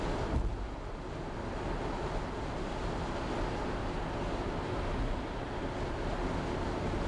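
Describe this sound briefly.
Steady road, tyre and engine noise inside the cabin of a Jeep Grand Cherokee cruising at highway speed, with a deep rumble and wind noise. The noise dips briefly a few times.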